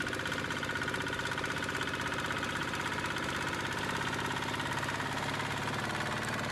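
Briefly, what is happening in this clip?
Single-cylinder diesel engines of two-wheel walking tractors running steadily under load, pulling loaded trailers through paddy mud.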